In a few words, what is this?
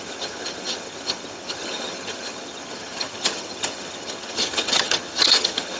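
clicks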